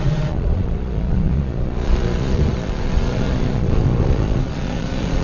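Spec E30 BMW race car's inline-six engine at racing revs, heard from inside the stripped cabin. The driver lifts off the throttle about half a second in, and the engine pulls hard again about a second and a half later.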